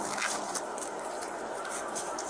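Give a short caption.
Body-worn camera sound of a car being searched by hand: a steady background of road and vehicle noise with a few sharp clicks and knocks as things inside the car are handled and the camera is bumped.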